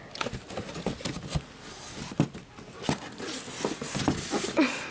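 Irregular knocks, taps and rustling of handling noise while the camera is carried and swung around, with a short falling tone near the end.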